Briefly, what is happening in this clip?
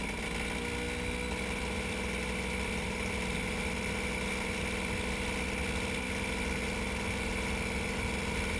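KTM 300 EXC's two-stroke single-cylinder engine pulling steadily at road speed.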